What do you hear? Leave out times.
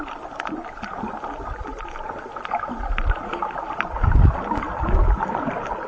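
Water sloshing and surging around an underwater camera, muffled.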